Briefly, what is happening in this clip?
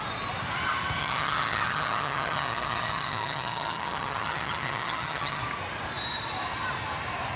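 Steady din of a large indoor volleyball tournament: many overlapping voices echoing in a big hall, with volleyballs being hit and bouncing on the courts now and then.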